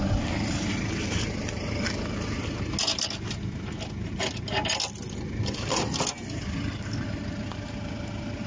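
Fendt 310 tractor engine idling steadily, with three short spells of light metallic jangling between about three and six seconds in.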